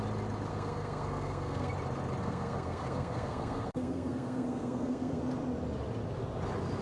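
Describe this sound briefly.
Mack truck's diesel engine running under load as the truck drives along, its pitch shifting a few times.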